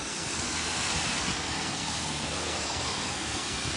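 Steady summer rain with wind rumbling on the microphone: a low, uneven rumble under an even hiss.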